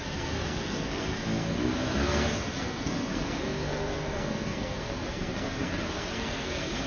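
Steady road traffic from the street, swelling briefly about two seconds in as a motorbike passes close by.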